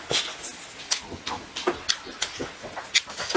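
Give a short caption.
Close-miked eating sounds.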